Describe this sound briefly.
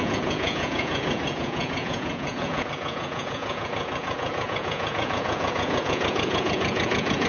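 Diesel tractor engine running with a fast, even knocking beat, growing gradually louder.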